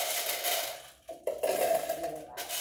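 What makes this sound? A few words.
marbles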